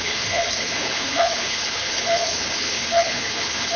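Patient monitor's pulse-oximeter beeping, one short mid-pitched beep for each heartbeat, five in a row a little under a second apart (a pulse of about 70 a minute), over a steady hiss.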